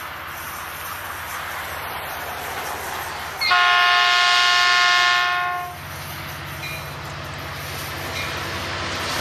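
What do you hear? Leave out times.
Metrolink EMD F59 diesel-electric locomotive approaching and sounding its multi-note horn chord over the rising rumble of its diesel engine.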